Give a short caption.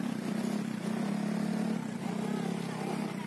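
A steady drone of many motorbike and scooter engines running and passing slowly in dense traffic.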